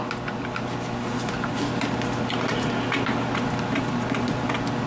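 Light irregular clicks and taps of a lathe tailstock drill chuck being gripped and turned by hand, metal on metal, with its jaws being run back.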